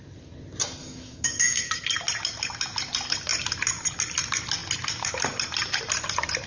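Metal fork beating raw eggs in a ceramic bowl: after a single clink, the tines tap against the bowl in a fast, even clicking rhythm, several strokes a second, starting about one and a half seconds in.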